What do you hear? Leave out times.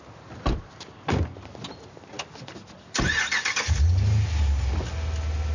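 Car doors shutting with two sharp thumps.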